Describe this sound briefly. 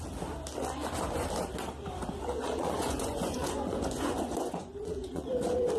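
A cardboard shipping box being handled and its packing tape cut open with scissors: repeated scraping and sharp clicks of the blades and box against a hard floor.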